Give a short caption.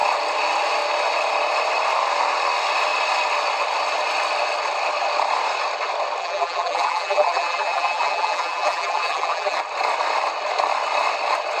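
Quad bike riding over rough ground: a steady rattling and clattering noise with no pauses.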